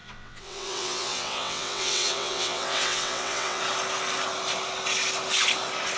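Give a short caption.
Milling machine spindle running steadily while a 5/16-inch split-point drill cuts into a cast iron handwheel boss.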